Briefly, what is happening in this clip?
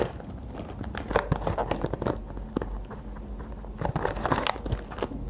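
Cardboard McDonald's nugget boxes and paper packaging handled and opened.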